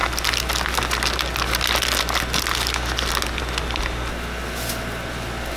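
Plastic sausage packaging crinkling and crackling as it is peeled open and handled: many quick crackles that stop about three and a half seconds in, leaving a steady low hum.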